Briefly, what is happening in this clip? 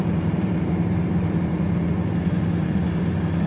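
Compact tractor engine running at a steady speed, a constant unchanging drone.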